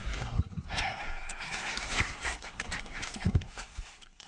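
Excited dog whining and panting, most strongly about a second in, over rustling and scattered knocks of movement.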